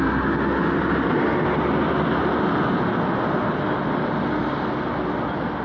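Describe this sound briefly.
Road traffic running.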